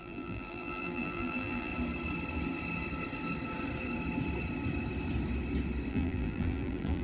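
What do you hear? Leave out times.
Freight train of tank wagons rolling past.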